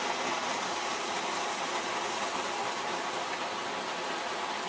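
Small waterfall splashing into a rock pool: a loud, steady rush of water.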